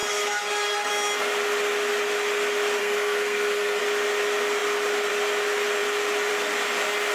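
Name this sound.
router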